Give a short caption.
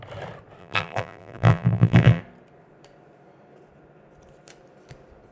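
Scotch Advanced Tape Glider adhesive gun being run along cardstock in several short rasping pulls, with clicks and knocks as it is handled.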